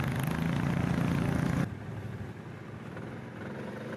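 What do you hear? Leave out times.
All-terrain vehicle engine running steadily.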